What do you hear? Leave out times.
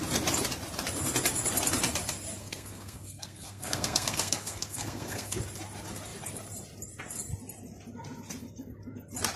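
Gulgasht pigeons flapping their wings and shuffling about while feeding, in several bursts of flapping with quieter gaps between.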